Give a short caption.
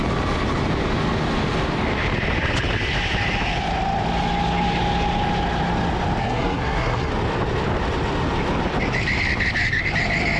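Go-kart engine heard from on board the kart, its pitch rising and falling repeatedly over a steady rush of noise as the kart is driven at speed.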